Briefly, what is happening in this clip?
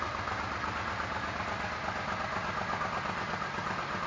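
2003 Suzuki Intruder Volusia's 805 cc V-twin engine.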